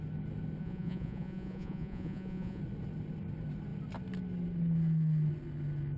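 Boeing 737-800's CFM56 turbofan engines heard inside the cabin from an over-wing window seat: a steady hum with a low drone as the airliner rolls along the runway after landing. Near the end it swells louder for about a second, then the drone settles a little lower in pitch.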